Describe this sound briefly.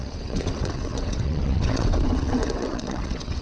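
Mountain bike descending a dirt trail: tyres rolling and skidding over dry dirt and leaves, the frame and chain clattering over bumps, with wind buffeting the microphone.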